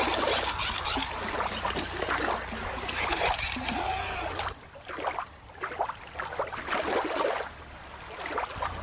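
Shallow water lapping and splashing against a rocky shoreline, with a few faint short calls in the background. About halfway through, the sound drops to a quieter, duller ambience for a few seconds.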